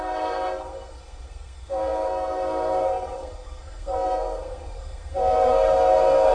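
Canadian Pacific freight locomotive's air horn sounding the grade-crossing signal as the train approaches: a long blast ending about a second in, a second long blast, a short one, then a final long blast starting near the end. The horn gets louder as the train nears.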